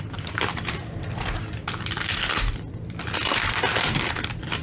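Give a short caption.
Foil wrappers of Panini Mosaic football card packs crinkling and tearing as the packs are opened.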